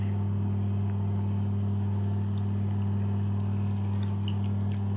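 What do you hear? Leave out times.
Bathroom extractor fan humming steadily, with water running and trickling, and small scattered drips and clicks.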